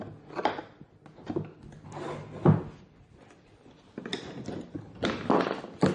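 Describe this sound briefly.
Wooden packing crate being pried and pulled apart by hand: irregular knocks, thunks and scrapes of wooden slats being worked loose around a cardboard box.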